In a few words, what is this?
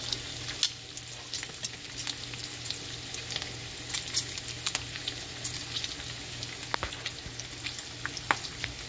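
bacon frying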